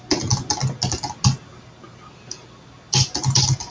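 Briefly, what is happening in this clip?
Typing on a computer keyboard.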